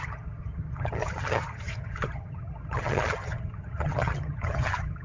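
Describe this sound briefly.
Bare feet squelching and splashing through soft, waterlogged pond mud.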